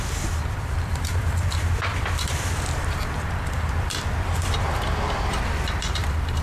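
Scattered light clicks and taps from handling a laptop's motherboard and plastic chassis, the sharpest near the end, over a steady low hum.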